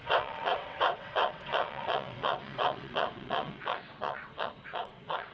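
Steam locomotive chuffing at a steady pace, about three exhaust beats a second, each a short puff of hissing steam.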